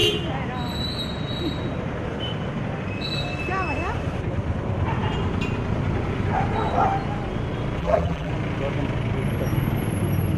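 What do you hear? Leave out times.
Street traffic: engines of passing cars, motorcycles and auto-rickshaws, with a few short horn beeps and voices in the background.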